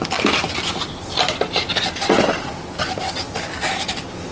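An 80-grit abrasive sanding belt being fitted by hand over the wheels of a 2x48-inch belt grinder with the motor off: faint rustling and rubbing, with a few light knocks.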